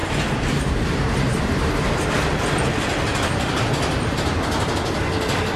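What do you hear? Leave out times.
Double-stack intermodal freight train's container-laden well cars rolling past: a steady rumble of wheels on rail, with a rapid clickety-clack of wheels crossing rail joints.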